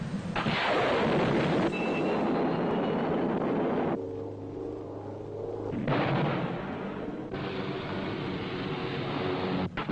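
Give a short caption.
Solid-fuel rocket motor of a Polaris missile firing at launch.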